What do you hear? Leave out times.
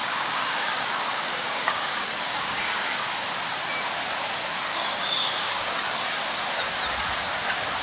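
Wind rustling through the forest leaves in a steady hiss, with songbirds calling over it.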